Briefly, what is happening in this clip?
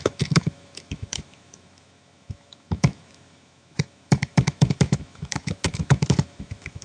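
Typing on a computer keyboard.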